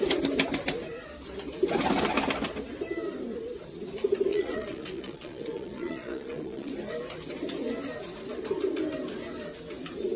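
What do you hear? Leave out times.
Afghan-breed domestic pigeons cooing continuously in a small loft, one low coo overlapping the next.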